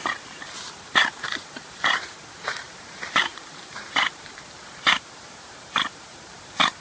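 A swimming dog breathing hard, short puffs of breath about once a second as it paddles toward shore.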